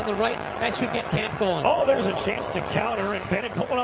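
Ice hockey play heard at rink level: sharp clacks of sticks and puck and the scrape of skates on the ice, repeated every fraction of a second, over arena crowd noise and voices.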